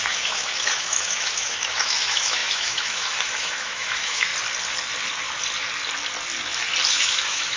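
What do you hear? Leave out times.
Pieces of masala-coated leather jacket fish sizzling steadily in hot oil in a large iron kadai.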